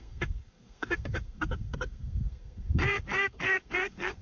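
Mallard-style duck quacks blown on hunters' duck calls to work circling ducks into the decoys: scattered single quacks, then a run of evenly spaced quacks about two and a half seconds in, ending in a quick rapid chatter of short clucks.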